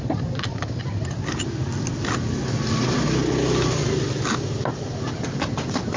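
A motorcycle passing by, swelling and fading about halfway through, over a steady low hum. Scattered sharp metallic clicks and taps come from a combination wrench working on a chainsaw's bar nuts and chain.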